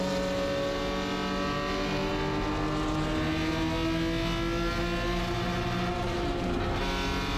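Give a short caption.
Race car engine heard from inside the cockpit at full racing pace, its pitch climbing through each gear and dropping at upshifts a few times, with one long pull where the revs rise gradually.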